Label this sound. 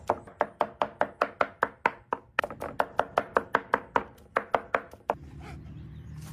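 knife chopping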